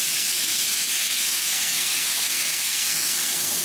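Beef steak frying in hot oil in a nonstick pan, sizzling with a steady hiss.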